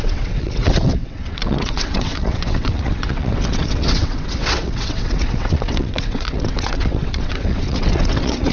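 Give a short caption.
Mountain bike rattling and clattering at speed over rough, rocky singletrack: tyres on rock and dirt, with the bike knocking over the bumps. Wind rumbles on the handlebar camera's microphone.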